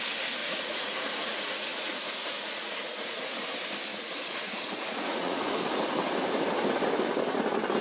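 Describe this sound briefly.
Steam locomotive 131.060 working hard as it approaches and passes under the bridge with its train: a steady hiss of steam and exhaust that gradually grows louder.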